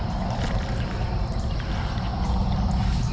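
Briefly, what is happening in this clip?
Steady low rumble of wind on the microphone, with a few faint ticks.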